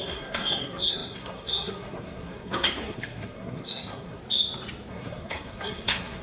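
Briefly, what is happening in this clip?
Fencers' rubber-soled shoes squeaking on the stage floor during épée footwork: a string of short, high squeaks at irregular intervals, mixed with a few sharp steps.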